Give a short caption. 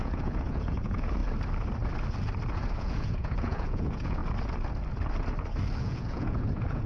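Mountain bike ridden fast down a downhill trail without its chain: a steady rush of tyre and trail noise with the bike rattling over rough ground, and wind buffeting the microphone.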